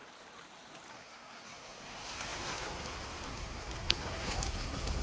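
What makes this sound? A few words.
fire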